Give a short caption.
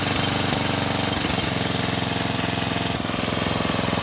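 10 hp Briggs & Stratton single-cylinder lawn tractor engine running just after a cold start on a replacement carburetor, with a slight miss every now and then that the owner puts down to air-fuel mixture needing adjustment.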